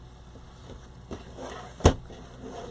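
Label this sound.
knock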